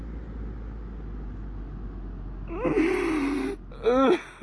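A woman crying: a drawn-out wail about two and a half seconds in, then a run of short, rhythmic sobs, about two a second, over a steady low rumble.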